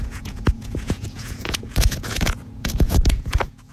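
A phone and its charger cable being handled and plugged in: scrapes and a run of sharp clicks and taps, bunched about two seconds in and again about three seconds in.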